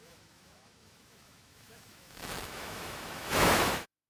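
A black Mercedes-Benz saloon driving up close by: a rush of tyre and engine noise that swells over the last second and a half and cuts off suddenly.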